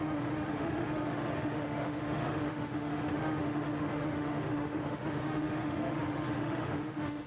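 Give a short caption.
Steady engine drone, even in pitch.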